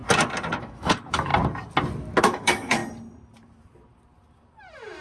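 Metal clanking and rattling from a semi-trailer's rear doors and latch hardware being handled, many sharp knocks for about three seconds. A squeal that dips and then rises in pitch starts near the end.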